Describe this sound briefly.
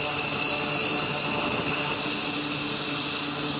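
Jet engines idling, a steady high-pitched whine.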